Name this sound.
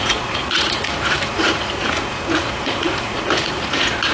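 roller bearing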